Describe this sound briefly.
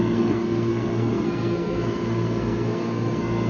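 Steady low mechanical hum, even in level and pitch.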